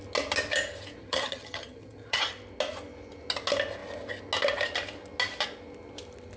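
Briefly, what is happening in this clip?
Spatula scraping and knocking against a steel mixer jar and pan as thick blended banana paste is scraped out into a pan of jaggery syrup.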